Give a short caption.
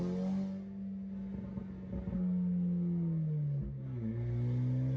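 Volkswagen GTI with a straight-piped exhaust pulling through the gears.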